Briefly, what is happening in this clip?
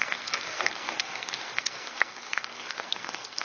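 An audience applauding.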